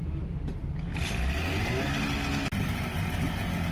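Tohatsu 15 hp outboard motor catching on a hand pull-start about a second in, revving up and then running steadily, its lower unit churning the water in a test drum.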